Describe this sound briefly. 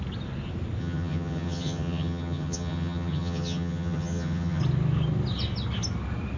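Male olive-backed sunbird (sogon) giving sharp, high chirps and quick twittering trills in bursts, with a steady high-pitched whine underneath.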